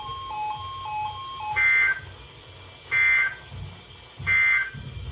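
Emergency Alert System end-of-message data tones: three short, harsh, buzzing bursts about a second apart that close an alert. They come after a soft two-note alternating beep.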